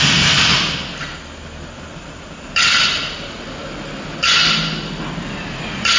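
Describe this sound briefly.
Loaded barbells with rubber bumper plates being deadlifted, the plates striking the rubber gym floor at the bottom of each rep.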